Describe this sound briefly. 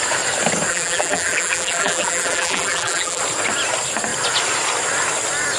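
A flock of domestic laying ducks quacking throughout, many short calls overlapping. A steady high insect drone runs underneath.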